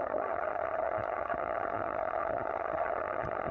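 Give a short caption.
Steady underwater noise picked up by a submerged camera: a constant rushing hiss of water with irregular faint low thumps of water moving against the camera.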